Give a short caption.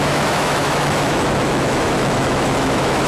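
Radio-controlled model plane's motor and propeller running in flight, heard from the onboard camera's microphone, with loud rushing wind noise over a steady low drone.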